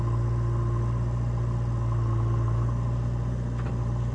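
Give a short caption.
Diesel engines of a JCB 3DX backhoe loader and a Sonalika tractor running steadily close by.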